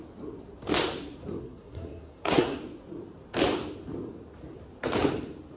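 Bare feet stamping in unison on a hollow wooden stage floor during Indian dance footwork: five heavy stamps a little over a second apart, with lighter footfalls between.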